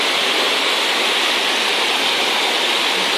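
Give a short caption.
Water rushing over a small cascade in a canal: a steady, even hiss that does not let up.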